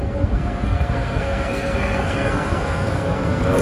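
A low, steady rumble with faint steady tones above it; a brief click at the start and another near the end.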